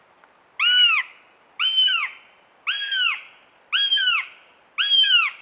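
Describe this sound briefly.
Northern goshawk fledgling calling.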